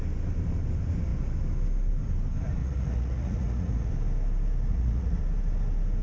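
Diesel engine and road noise of a MAN 18.350 Modulo coach heard from inside the passenger cabin: a loud, steady low rumble.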